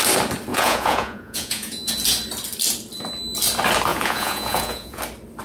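Handling noise of knocks and rustles, with three short, high, steady beeps from an Instant Pot's control panel as its buttons are pressed to switch it to sauté mode.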